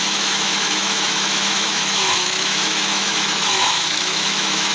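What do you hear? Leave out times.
Small petrol engine driving a chaff cutter runs steadily.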